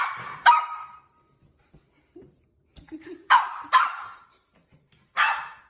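Small white dog barking at a balloon: five short, sharp barks in three groups, two close together near the start, two more about three and a half seconds in, and a last one near the end.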